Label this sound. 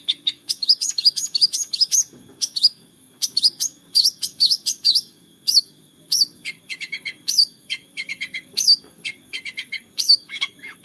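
shrike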